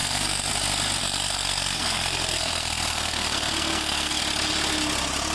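Diesel engine of heavy farm or earthmoving machinery running steadily; its low note shifts about one and a half seconds in, and a faint whine comes in a couple of seconds later.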